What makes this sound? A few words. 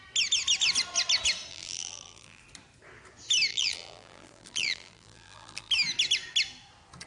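white-eye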